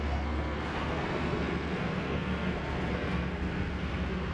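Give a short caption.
Steady low hum of a motor vehicle's engine running, with a noisy wash of traffic over it.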